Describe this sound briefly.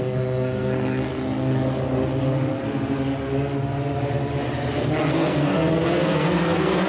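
Several dirt-track stock car engines racing around the oval, their pitch rising and falling as they go through the turns and down the straights.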